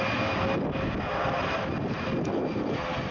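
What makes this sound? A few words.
jet engine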